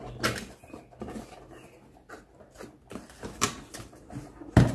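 Cardboard reel box being opened and unpacked by hand: scattered rustles, scrapes and clicks of cardboard flaps and packing, with sharp knocks about half a second in and after three and a half seconds, and the loudest, a thump, near the end.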